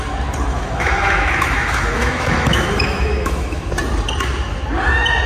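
Scattered knocks and thuds with several short, high squeaks, and a hiss of noise from about a half to two and a half seconds in.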